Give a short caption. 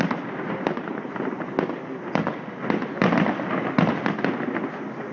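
Aerial fireworks display: shells bursting one after another in many overlapping bangs and crackles.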